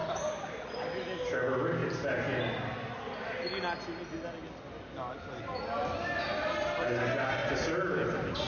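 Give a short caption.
Echoing voices of players and spectators in a school gymnasium, with a volleyball bouncing on the hardwood court between points.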